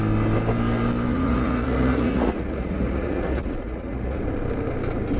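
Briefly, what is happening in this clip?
Motorcycle engine under way.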